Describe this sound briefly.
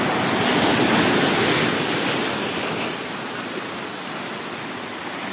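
Surf washing onto a beach, swelling and ebbing.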